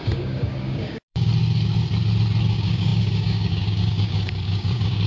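Unlimited-class mud-bog truck's engine running steadily and loudly, held at a constant speed rather than revving up. The sound cuts out completely for a moment about a second in.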